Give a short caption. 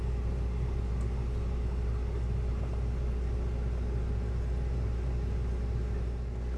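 Steady low mechanical hum of aquarium air pumps and filters running.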